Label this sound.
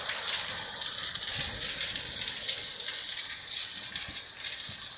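rain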